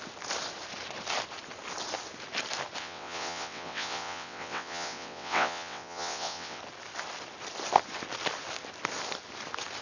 Kintai, Lithuania, a walk to art residence
Going through the forest and stadium from the beach to Kintai art residence